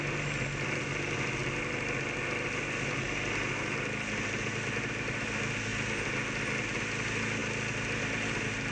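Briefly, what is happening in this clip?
Fixed-wing drone's motor and propeller running steadily, picked up by a camera mounted on the airframe.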